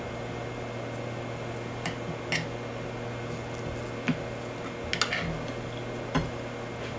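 A plastic spoon clicking and tapping against a ceramic bowl a handful of times while stirring cooked ground beef, over a steady low background hum.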